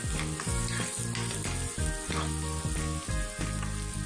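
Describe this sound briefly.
Sliced onions sizzling and crackling in hot oil in a non-stick wok, stirred now and then.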